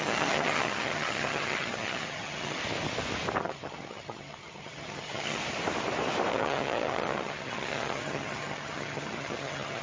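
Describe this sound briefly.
Sea surf breaking and foam rushing up and draining off the sand, stirred up ahead of a tropical storm.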